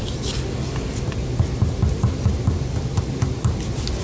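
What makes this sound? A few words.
glue bottle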